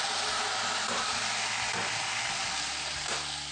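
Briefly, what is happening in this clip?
Water poured from a kettle onto a preheated tray of stones at the bottom of a hot oven, hissing and sizzling as it flashes to steam for the bake. The hiss slowly fades, broken by four sharp pops.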